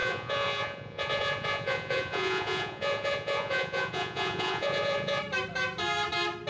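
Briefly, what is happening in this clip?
Tour bus's 'telolet basuri' multi-tone horn playing a fast tune.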